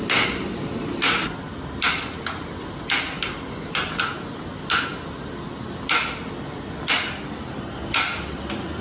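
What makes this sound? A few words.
spoon and pot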